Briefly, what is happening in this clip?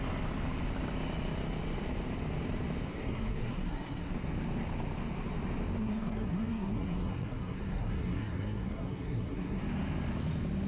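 Vespa Sprint S scooter's single-cylinder engine running at cruising speed, under heavy wind and road rush on the microphone.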